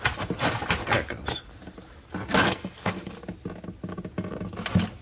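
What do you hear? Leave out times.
Plastic blender jar of thick blended pear pulp being shaken upside down over a plastic bucket to get the pulp out: a run of irregular light knocks and taps.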